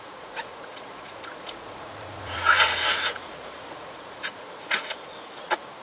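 Small handling sounds during a meal: a brief rustle about two and a half seconds in, with a few sharp clicks before and after it, over quiet room tone.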